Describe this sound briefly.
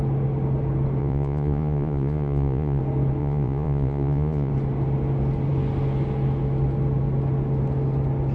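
Cabin noise of a British Rail Class 158 diesel multiple unit running at speed: a loud, steady low drone from the underfloor diesel engine over the rumble of the wheels on the rails.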